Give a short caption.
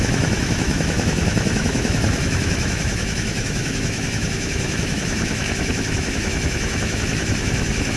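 Helicopter in flight, heard from a camera mounted on its outside: a steady rapid rotor beat with a constant high turbine whine, under heavy wind-and-engine noise.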